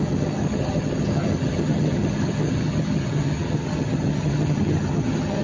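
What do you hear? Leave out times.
Steady, loud mechanical rumble.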